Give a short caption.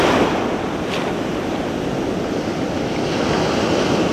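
Surf breaking and washing up the beach.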